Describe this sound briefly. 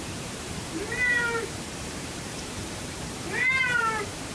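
Wet cat meowing in distress while being bathed.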